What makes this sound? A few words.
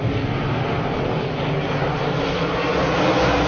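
race cars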